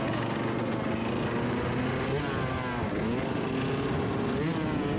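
Yamaha YZ125's single-cylinder two-stroke engine running under throttle while ridden. Its pitch holds, then dips and climbs again about three seconds in.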